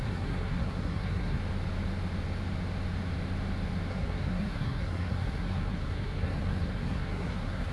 臺中火車站後站, Central Dist., Taichung City - Around the track
For rail, Around the track
6 September, 16:15